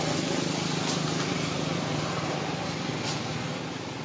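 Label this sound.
engine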